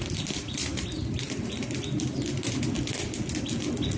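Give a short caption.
Wood campfire crackling, with frequent irregular sharp pops and snaps over a low rush of burning flame.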